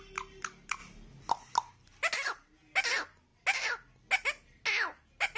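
Indian ringneck parakeet chattering: a run of short squawks and chirps, two or three a second, several of them falling in pitch.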